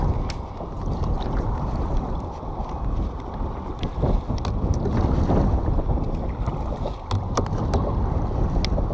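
Kayak being paddled with a double-bladed paddle, the blades dipping and pulling through the water, under steady wind rumble on the camera microphone. Several sharp knocks and splashes stand out, about half a second in and again from the middle on.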